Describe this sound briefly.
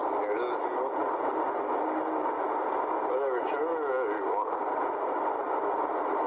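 Loud, steady hiss of a police car's back-seat recording.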